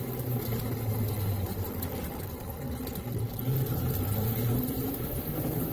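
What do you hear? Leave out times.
Whine of a converted mini scrambler's 1800 W, 52 V electric motor, its pitch gliding up and down several times as the bike speeds up and slows, over steady wind and road rush.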